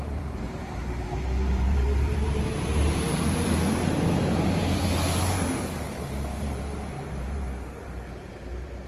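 Transport for Wales Class 197 diesel multiple unit running past close by on the platform line, over a steady low engine hum. The rumble builds to a peak between about three and a half and five and a half seconds in, then fades as the train pulls away.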